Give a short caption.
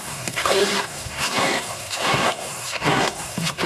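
Hand-held immersion blender motor running as it purées boiled pumpkin chunks in a steel pot.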